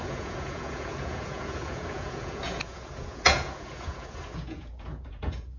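A steady low hiss, then one sharp clack about three seconds in and a few faint knocks after it: kitchen utensils knocking against a cooking pan.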